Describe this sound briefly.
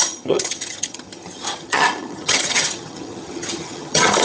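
Parts being unpacked by hand: plastic wrapping rustles.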